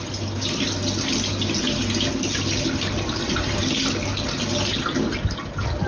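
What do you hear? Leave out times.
Kitchen tap running into a stainless-steel sink as hands are rinsed under the stream, the water splashing unevenly.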